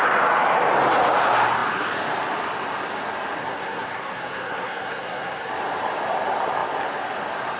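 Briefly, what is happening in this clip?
A vehicle passing by.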